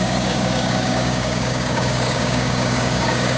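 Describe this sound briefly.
Kioti CK35 compact tractor's diesel engine running steadily under load, driving a tractor-mounted chain trencher that is cutting through soil. The sound holds even throughout.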